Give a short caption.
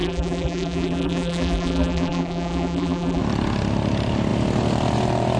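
Several racing ride-on lawn mower engines running hard at once, their pitches shifting up and down.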